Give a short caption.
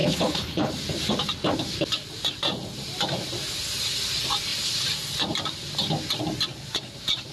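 Long metal spatula scraping and clanking against a wok as noodles are stir-fried, in quick irregular strokes over a steady sizzling hiss.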